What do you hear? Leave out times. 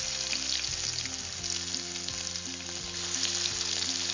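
Sliced onions hitting hot oil with panch phoron and dried red chillies.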